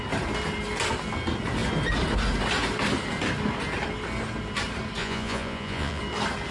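Crushr truck-mounted dumpster grinder working its toothed drum head down into a roll-off dumpster: a steady machinery hum with irregular sharp cracks and snaps of debris being crushed, the heaviest crack and thump about two seconds in.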